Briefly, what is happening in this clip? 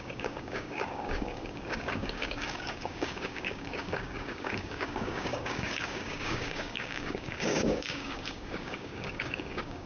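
Close-miked eating sounds of biting into and chewing a cheeseburger: irregular crunching and wet chewing clicks, with a few louder bites.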